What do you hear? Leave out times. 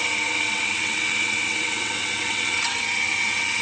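Sizzix Vagabond electric die-cutting machine running, its motor drawing a die-and-plate sandwich through the rollers with a steady whine.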